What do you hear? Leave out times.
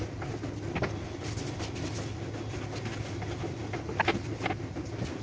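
Light knocks and rubbing as an empty pull-out kitchen drawer is wiped out with a cloth, over a steady low hum.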